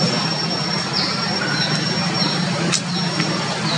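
Steady low outdoor hum, with a sharp click about three seconds in and a few faint, short high chirps that fall in pitch.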